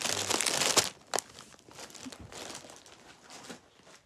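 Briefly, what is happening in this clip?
A plastic snack bag crinkling as it is handled close to the microphone.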